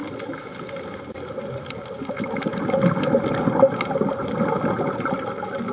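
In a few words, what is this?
scuba bubbles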